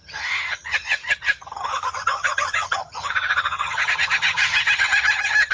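Lyrebird mimicking other sounds. It gives a rapid string of varied notes with a few sharp clicks about a second in, then from about three seconds in a dense, fast rattling run of notes that rises in pitch.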